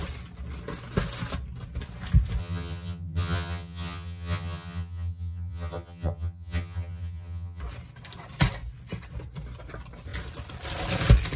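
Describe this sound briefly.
Plastic wrapping crinkling and tearing as a new plastic cutting board is unwrapped, with clicks and knocks of things being handled on a kitchen counter.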